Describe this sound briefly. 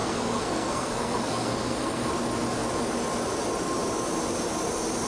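Tokaido Shinkansen train running on the track through the station: a loud, steady rail noise with a low hum throughout.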